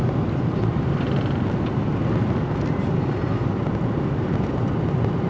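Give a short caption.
The jet engines of an Airbus A330-200 at takeoff thrust, heard from inside the passenger cabin: a steady, loud, deep rumble with rushing air as the airliner climbs away after takeoff.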